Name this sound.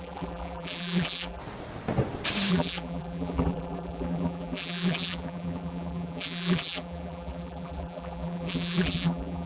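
crashes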